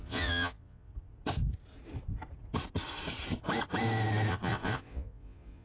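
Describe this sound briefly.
Mini air ratchet run in a string of short bursts, air hissing with a motor whine, while loosening bolts deep in an engine bay.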